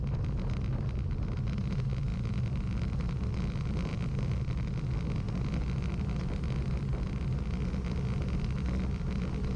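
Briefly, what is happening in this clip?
A motor vehicle's engine running at a steady speed, a continuous low drone mixed with wind and road rush.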